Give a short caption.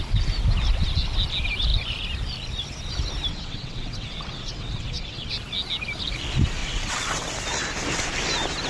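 Outdoor shore ambience: wind buffeting the microphone in low gusts.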